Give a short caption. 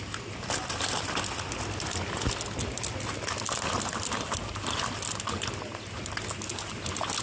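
Cast net and freshly caught fish being handled on grass and leaves: a busy run of irregular rustles, quick taps and slaps.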